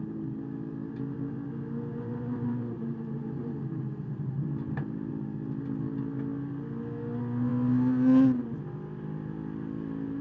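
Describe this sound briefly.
Honda S2000's four-cylinder VTEC engine heard from inside the cabin under racing load, its pitch rising and falling as the revs climb and drop through the gears. Three louder surges stand out, the revs climbing high before falling away.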